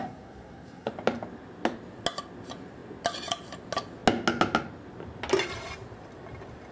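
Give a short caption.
Kitchen food-prep sounds.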